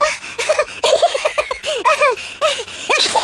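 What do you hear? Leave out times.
High-pitched, rapid chattering voices in quick, choppy runs, broken by brief pauses a few times.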